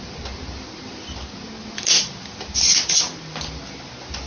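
Spring-loaded desoldering pump firing with one sharp snap about two seconds in, sucking molten solder off a flyback transformer pin, followed by a couple of softer scrapes and clicks.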